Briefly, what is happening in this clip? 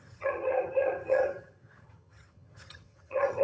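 Dog barking in three quick runs of several barks each.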